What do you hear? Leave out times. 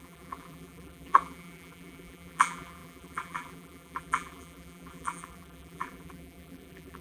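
About a dozen sharp, irregular clicks and ticks over a faint hiss, with no steady rhythm.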